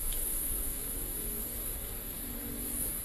哭泣湖自然生態園區, Mudan Township - Birds and Traffic sound
Beside the road, The sound of Birds, Mountain road, Traffic sound